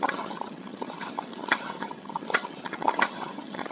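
Chopped guava pieces being tossed and squeezed by hand with spices and kasundi in a plastic bowl: an irregular run of small clicks and soft squishing, with a few sharper clicks as pieces knock against the bowl.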